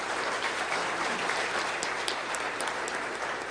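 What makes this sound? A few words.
applause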